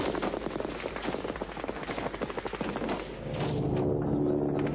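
Rapid, overlapping automatic small-arms fire from rifles and a machine gun laying down covering fire. About three seconds in, the shooting thins to a few scattered shots and a steady droning hum sets in.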